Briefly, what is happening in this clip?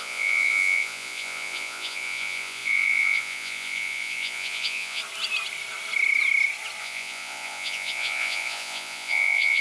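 Frogs calling.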